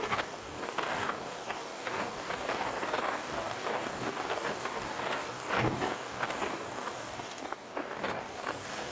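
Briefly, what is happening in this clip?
Wind rushing and buffeting over the microphone of a moving BMW adventure motorcycle, with the engine running underneath.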